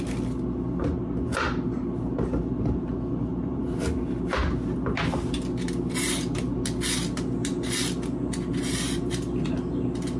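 Kitchen handling while carrots are prepared for juicing: a few sharp knocks of things set down on the counter, then from about halfway a quick run of rasping strokes of a vegetable peeler scraping carrots.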